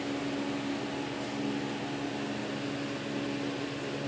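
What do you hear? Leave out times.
Steady mechanical hum with a constant low drone, like a fan or air-conditioning unit running, unchanged throughout. A single short high squeak sounds just after it begins.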